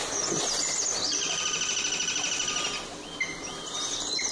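Small birds singing: a fast, even trill of high notes starts about a second in and lasts about a second and a half, with scattered chirps around it.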